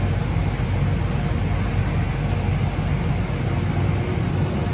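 Rooftop air-conditioner condensing unit running steadily while it is charged with R410A refrigerant: an even hum from the compressor and condenser fan.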